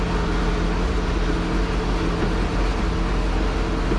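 1971 Chevrolet C50 boom truck's engine running steadily while the truck drives along, a constant low drone that holds the same pitch throughout.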